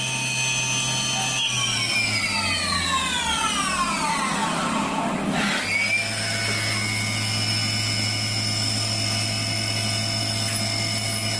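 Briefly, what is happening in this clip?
CNC milling machine spindle drilling an aluminium 6061 part under flood coolant.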